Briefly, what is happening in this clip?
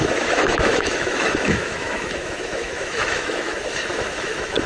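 Water rushing down a curving water slide as people slide through it.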